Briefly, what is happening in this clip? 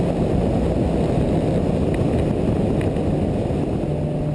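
Mini stock race car's four-cylinder engine running hard at lap speed, heard from an onboard camera under a dense, steady wash of engine, wind and road noise.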